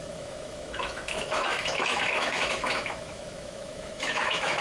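A person drinking straight from a carton of almond milk: wet, noisy gulping and slurping. There is one spell of about two seconds starting about a second in, and a shorter one near the end.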